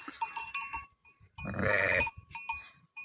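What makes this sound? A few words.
sheep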